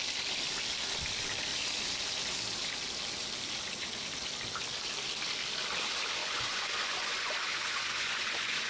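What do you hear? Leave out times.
Seasoned snapper sizzling loudly as it fries in hot oil in a frying pan, with scattered small pops.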